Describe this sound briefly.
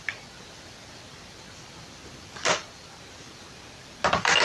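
Sharp clicks and taps from lace-making tools being handled.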